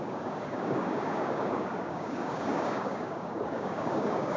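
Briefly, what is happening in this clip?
Small Lake Michigan waves washing onto a sandy beach.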